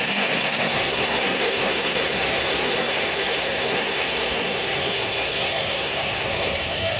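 Countertop pitcher blender running steadily as it purees a thick avocado crema, then switched off: the motor noise falls away near the end.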